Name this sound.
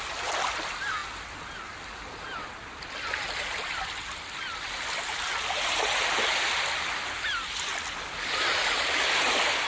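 ocean waves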